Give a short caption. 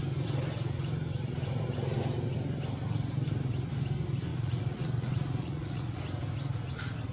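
Insects droning in a single steady high-pitched tone that never breaks, over a low, steady rumble.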